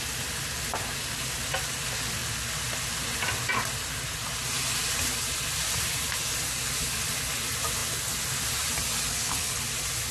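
Squid and vegetables stir-frying in a wok over high heat: a steady sizzle that gets a little stronger about halfway through, with a few short scrapes and knocks of a wooden spatula stirring the food.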